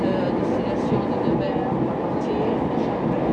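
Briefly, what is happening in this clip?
Steady, loud running noise heard inside an RER A MI84 electric train: wheels and running gear rumbling on the track, with small clicks and rattles from the car throughout.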